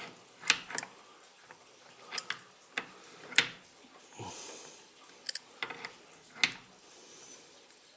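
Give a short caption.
A metal spanner clinking and clicking against the brass pipe fitting of an electric shower as the fitting is worked on, in irregular sharp taps throughout.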